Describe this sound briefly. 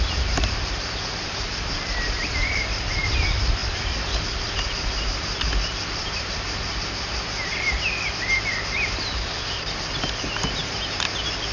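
Outdoor summer ambience: a steady high insect drone runs throughout, and short bird chirps come now and then. A low rumble on the camcorder microphone swells a couple of times.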